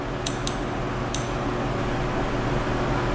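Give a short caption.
Computer room hum from a desk setup, steady.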